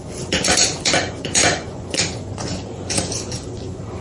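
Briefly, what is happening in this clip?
Knife and fork clicking and scraping against a plate while cutting through a soft baked crepe.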